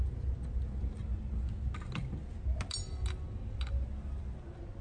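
Small metal clicks and clinks of a wrench and Allen key being fitted to a circular saw's blade bolt and guard, with one sharper ringing clink about three seconds in.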